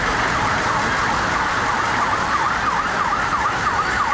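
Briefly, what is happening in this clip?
Several emergency vehicle sirens sounding at once, slow rising-and-falling wails overlapping with a fast yelp that runs throughout.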